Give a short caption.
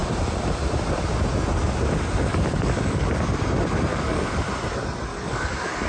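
Wind buffeting the microphone: a loud, gusting low rumble that rises and falls.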